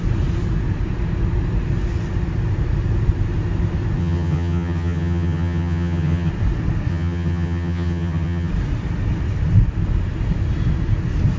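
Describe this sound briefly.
Opel Vivaro van running, heard from inside the cab: a steady low engine and road rumble with a faint steady hum over it.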